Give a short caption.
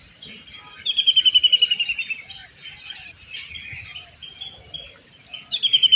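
A bird calling over and over.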